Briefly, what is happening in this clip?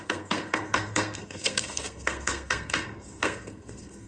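A baking powder sachet being tapped to shake it empty over a mixing bowl.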